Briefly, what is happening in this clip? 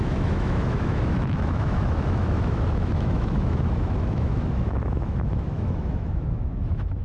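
Airflow buffeting the microphone of a skydiver's body-mounted camera during descent under an open parachute canopy: a steady, deep wind noise.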